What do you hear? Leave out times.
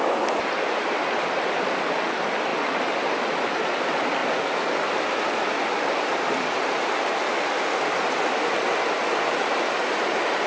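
Steady rush of flowing water, an even unbroken wash of sound.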